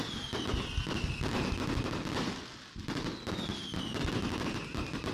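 Fireworks display: rapid volleys of sharp bangs and crackling from aerial shells, with falling whistles overhead. A short lull comes about two and a half seconds in before the bangs resume.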